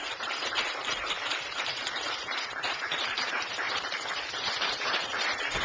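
Audience applauding, a dense patter of many hands clapping. Near the end a thin, steady high tone sounds for about a second.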